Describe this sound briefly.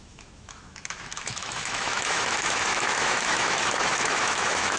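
Concert audience applauding.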